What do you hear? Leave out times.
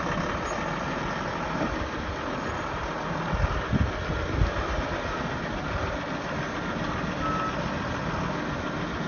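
Tata SE 1613 lorry loaded with timber.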